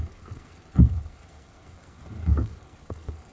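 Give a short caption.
Waves slapping against a plastic fishing kayak's hull in rough swell.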